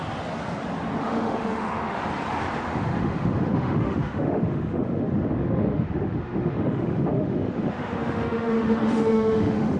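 Road traffic noise, a steady rush of passing vehicles, with a vehicle's engine hum coming in near the end.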